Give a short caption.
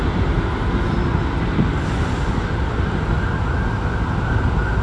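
Steady rumble of idling vehicles and traffic on a highway.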